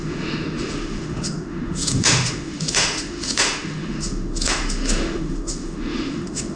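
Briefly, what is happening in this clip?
Grooming scissors snipping the hair around a dog's face: irregular sharp snips, sometimes several in quick succession, over a steady low hum.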